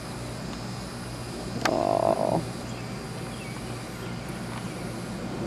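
A frog croaks once, a short rough call about two seconds in, over a steady low hum.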